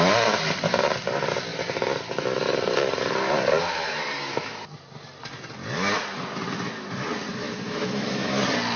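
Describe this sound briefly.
Kawasaki KX500's 500cc single-cylinder two-stroke engine ridden hard: repeated revs that climb and drop back as the throttle is opened and shut, several in quick succession, with the sound cutting off and changing abruptly a few times.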